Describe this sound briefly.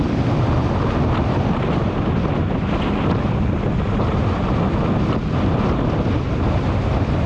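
Wind buffeting hard on the microphone of a moving motorcycle, with the engine running underneath.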